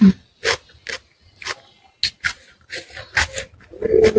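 Crisp, irregular crunches of a mouthful of raw yellow bell pepper being chewed close to the microphone. A steady hum comes in near the end.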